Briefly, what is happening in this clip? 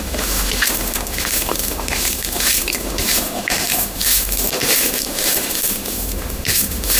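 Close-up eating sounds: a person chewing with the mouth closed, with scattered small clicks and crunches, while fingers mix rice and curry on a plate. A faint steady hum runs underneath.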